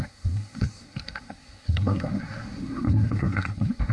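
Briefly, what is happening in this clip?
Small sea waves slapping and sloshing against a camera held at the water surface, with irregular deep thumps and gurgling splashes as the water washes over it.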